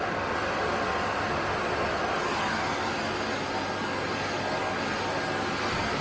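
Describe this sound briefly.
Miele S511 Cat&Dog vacuum cleaner running steadily, a rush of air with a steady high whine over it, as its hose nozzle is worked through a Shetland sheepdog's long coat.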